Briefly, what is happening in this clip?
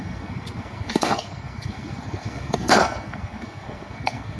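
Sharp cracks of cricket bats striking balls in practice nets.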